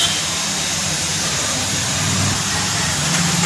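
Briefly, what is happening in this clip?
A spoon stirring yogurt into a thick mushroom masala in a pressure cooker, with a few faint light scrapes. Under it runs a steady low mechanical hum.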